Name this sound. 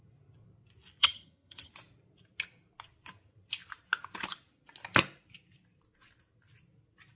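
slime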